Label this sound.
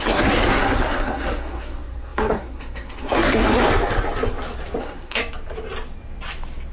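mower pull starter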